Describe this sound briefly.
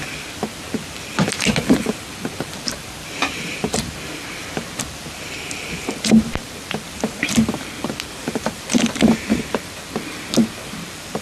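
Metal tines of a honeycomb uncapping fork scraping wax cappings off a frame of comb, in short, irregular scrapes and clicks, some sharper than others.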